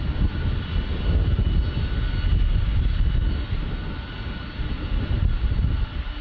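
Boeing 747 freighter's jet engines running as it taxis at close range: a loud, continuous low rumble with a steady high whine over it.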